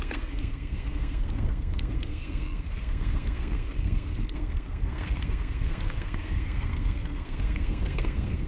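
Wind buffeting the microphone on a moving mountain bike, a heavy low rumble, with a few sharp knocks and rattles from the bike on the trail.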